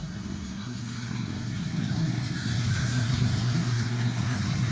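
Diesel locomotive of the Green Line Express approaching, its engine a low steady drone growing gradually louder.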